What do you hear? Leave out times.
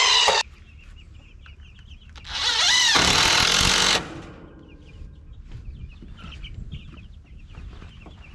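Power tools, such as a cordless drill or driver, running in a string of short bursts that start and stop abruptly with quiet gaps between.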